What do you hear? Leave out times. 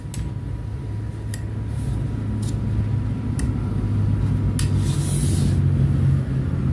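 Sharp clicks, about half a dozen spread out, as the fire selector on a full-metal replica SPR rifle is turned between safe, semi and auto, with some handling rub. A low steady hum runs underneath.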